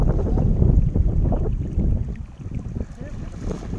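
Wind buffeting the microphone, a heavy low rumble for the first two seconds that then eases. Near the end comes a brief splash of shallow floodwater as the cast net is swung out.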